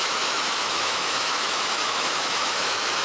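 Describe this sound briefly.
Fountain with rows of vertical water jets splashing steadily into its basin, an even rushing of falling water.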